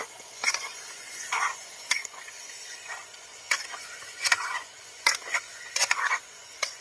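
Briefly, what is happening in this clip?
Meat stir-frying in a pan: a steady sizzle.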